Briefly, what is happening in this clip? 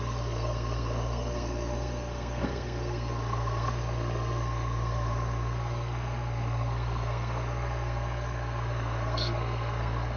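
Diesel engines of a JCB 3DX backhoe loader and a Sonalika tractor idling steadily.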